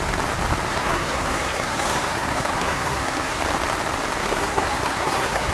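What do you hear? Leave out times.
Steady rain falling on maize leaves and surrounding vegetation, an even hiss.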